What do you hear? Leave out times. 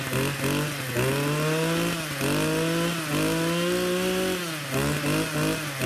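Used Echo 27 cc two-stroke brush cutter engine running, its throttle squeezed and released over and over so the revs rise and fall repeatedly.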